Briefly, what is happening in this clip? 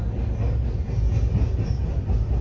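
Passenger train running steadily, heard from on board: a continuous low rumble with a faint clatter of the wheels on the track.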